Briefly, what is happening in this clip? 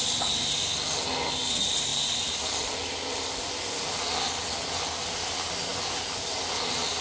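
A steady background hiss, strongest in the high range, with no distinct events.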